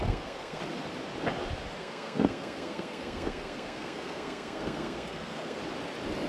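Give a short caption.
Footsteps on loose cave rocks, giving about half a dozen uneven knocks and crunches, over a steady rush of water flowing under the rocks.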